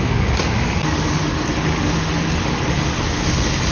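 A steady low rumble with a faint engine-like hum, and a single sharp knife chop on a wooden chopping block about half a second in.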